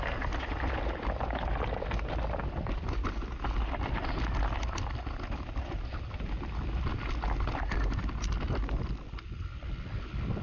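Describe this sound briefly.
Mountain bike rattling and clattering over a rocky trail, its tyres crunching on loose stones, with wind rushing over the camera's microphone.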